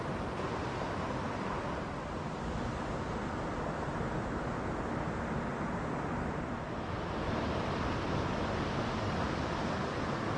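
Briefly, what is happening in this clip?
Wind blowing across the microphone over the steady wash of surf breaking on a sandy beach.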